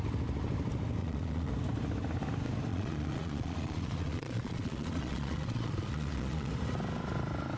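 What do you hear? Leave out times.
Trail motorcycle engines running steadily as the bikes climb a rough rocky dirt track, the nearest engine loudest.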